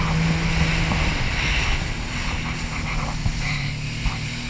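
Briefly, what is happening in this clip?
Jet ski engine running at speed, with water spray hissing and wind buffeting the microphone.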